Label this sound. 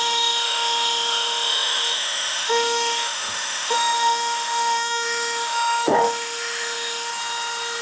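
router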